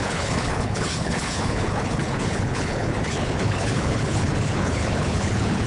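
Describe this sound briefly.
Double-stack intermodal container train rolling past: the steady rumble and rattle of loaded well cars on the rails.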